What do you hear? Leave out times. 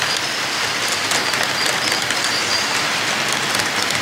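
HO-scale model freight cars rolling past on track: a steady rolling rattle of the wheels on the rails, dotted with many small clicks.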